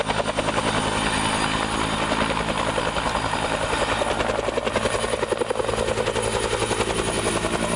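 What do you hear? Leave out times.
Two-bladed Huey-type helicopter running loud, with a fast rotor beat and a high steady turbine whine as it hovers low.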